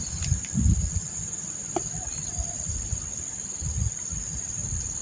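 Insects chirring in a steady, high-pitched drone, with faint low rumbles underneath.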